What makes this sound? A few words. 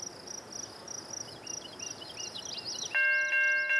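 bell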